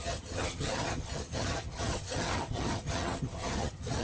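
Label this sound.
paintbrush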